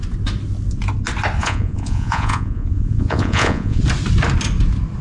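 Footsteps and short clicks and knocks, then a hotel room's keycard lock and lever handle being worked and the door pushed open, with a cluster of louder clicks about three and a half seconds in.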